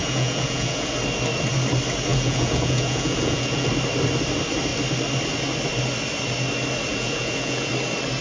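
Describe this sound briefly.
A few clicks and knocks.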